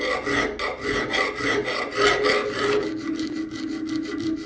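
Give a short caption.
Abrasive tool scraping and grinding rust off steel combination pliers.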